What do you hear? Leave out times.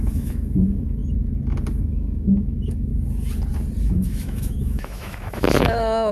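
Low, steady rumble of a Hyundai car's engine and cabin, heard from inside as the car pulls into a parking space.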